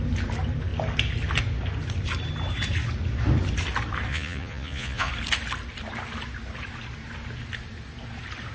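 Footsteps splashing through shallow standing water on a flooded floor, a run of short wet slaps and splashes that thins out toward the end, over a steady low rumble.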